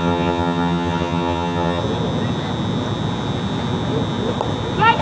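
Open-air ambience of a softball field, a steady wash of background noise with a constant high-pitched whine. One sharp crack comes near the end, followed by a short shout.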